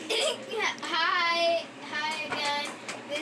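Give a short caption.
Young children's high voices talking.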